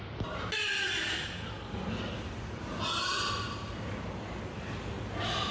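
Domestic pigs in their stalls giving two loud, rough calls, one about half a second in and another about two and a half seconds in.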